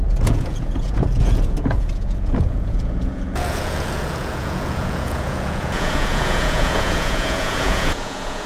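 Vehicle engine and road noise from moving cars, in several short clips that change abruptly about a third of the way in, past halfway and near the end. The first part is a heavy low rumble.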